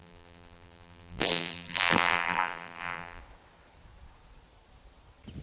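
A single rifle shot about a second in, a sharp crack, followed about half a second later by a longer, fading rumble.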